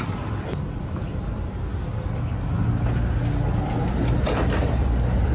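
Amtrak Acela train running noise heard from inside the cars: a steady low rumble that gets louder about halfway through, as the gangway between cars is reached. A few short knocks are heard along the way, one near four and a half seconds in.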